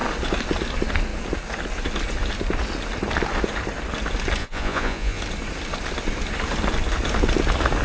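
Wind buffeting the microphone in a heavy low rumble, over the clatter and crunch of a mountain bike's tyres and frame rattling down a rocky dirt trail. The sound cuts out for an instant about four seconds in.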